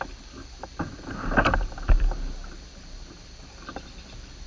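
Knocks and bumps on an Old Town Predator fishing kayak's plastic hull as the angler moves and casts, the loudest a pair of thumps about two seconds in, over a faint steady hiss.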